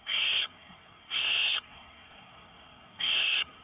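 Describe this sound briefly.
Barn owl chicks giving their hissing, snore-like begging calls.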